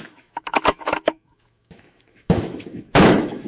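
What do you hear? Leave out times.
Rifle shots at a shooting range: a sharp crack, a quick run of clicks.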